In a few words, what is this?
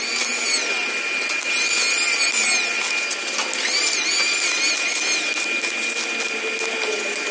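power drill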